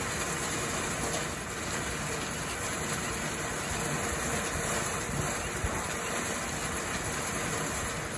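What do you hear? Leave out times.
Engine-driven concrete mixer running steadily as its drum is tipped to pour concrete into a wheelbarrow.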